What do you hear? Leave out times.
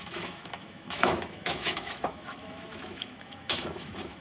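Metal slotted spoon scraping through fried potato cubes in a non-stick pan.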